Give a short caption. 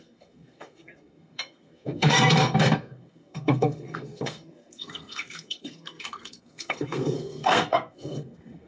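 Metal pot and kitchen utensils clattering, clinking and scraping against a ceramic serving platter as stew is poured out and spread.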